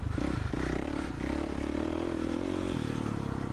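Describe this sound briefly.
Kawasaki KX450F four-stroke single-cylinder motocross engine being ridden hard, its note rising and falling with the throttle.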